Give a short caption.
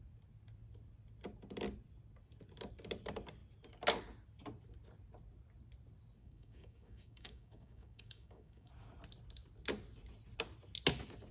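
Scattered small plastic clicks and light rattles as the melted headlight bulb socket and its wiring are handled and worked free from the mounting. The clicks come irregularly, a handful of sharper ones among fainter ticks.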